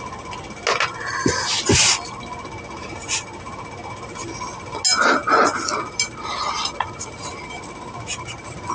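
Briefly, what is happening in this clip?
Handsfree eating of a banana: scattered sharp clicks and knocks with a short rustle of peel.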